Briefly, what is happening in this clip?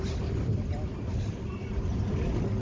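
Vehicle engine running steadily with road rumble, heard from inside the vehicle as it takes a hairpin bend, with a low droning tone throughout.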